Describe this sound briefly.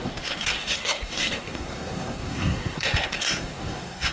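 Steel T-nuts being set and slid into the T-slots of a lathe's steel cross slide: a run of small metallic clicks and scrapes.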